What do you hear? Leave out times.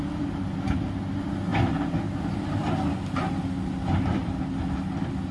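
Komatsu PC210LC crawler excavator's diesel engine running steadily, with irregular clanks and scrapes as the steel bucket digs and drags at rocky soil.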